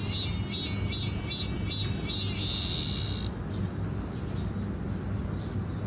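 An insect calling in high-pitched pulses, about two or three a second, ending in a short steady buzz that stops about three seconds in. A single click near the end.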